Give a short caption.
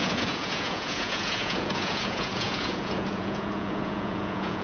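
Hydraulic grapple loader working a scrap-metal pile: its engine and hydraulic pump run steadily throughout.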